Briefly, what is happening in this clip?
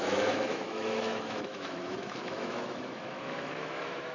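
Wind buffeting the microphone, with many short knocks and thuds around a car.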